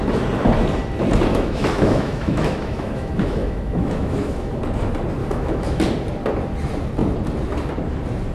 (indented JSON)
{
  "title": "Hof van Busleyden, Mechelen, België - Footsteps",
  "date": "2019-02-02 16:20:00",
  "description": "[Zoom H4n Pro] Creaking wooden ceiling/floor of the room above.",
  "latitude": "51.03",
  "longitude": "4.48",
  "altitude": "6",
  "timezone": "Europe/Brussels"
}